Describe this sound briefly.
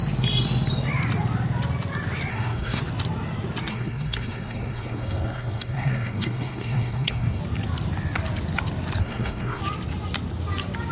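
Steady high-pitched drone of insects (crickets or cicadas), with scattered small clicks and smacks of people tearing and chewing grilled chicken by hand.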